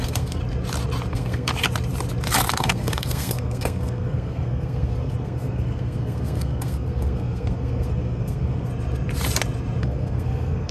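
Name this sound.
card pack wrapper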